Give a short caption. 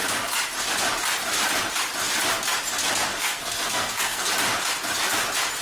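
Power loom weaving wool cloth: a steady, rhythmic clatter of the shuttle being thrown and the reed beating up each pick.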